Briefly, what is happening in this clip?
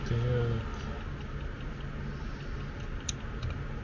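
Steady low background rumble.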